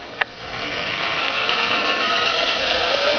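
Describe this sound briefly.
Small electric motor and plastic gears of a wired remote-control toy fire truck whirring as it drives over paving stones, with a wavering whine and a few sharp clicks.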